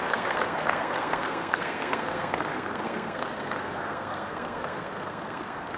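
Audience applauding, the clapping slowly dying away.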